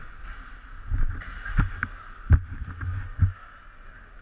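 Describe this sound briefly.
Inline skate wheels rolling on a plastic sport-court rink, a steady hiss.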